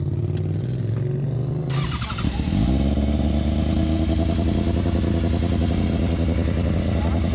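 Sportbike engine idling steadily. About one and a half to two and a half seconds in there is a brief rushing rise, and after it the idle is louder and deeper.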